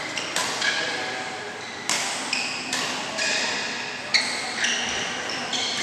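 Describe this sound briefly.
Badminton rackets striking a shuttlecock in a doubles rally.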